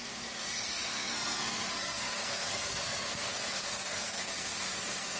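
Pickup truck engine idling steadily, heard as an even running hiss under the open hood.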